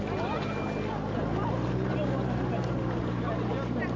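A motorboat engine running with a steady low drone that grows louder about one and a half seconds in, under the mixed chatter and calls of many people bathing.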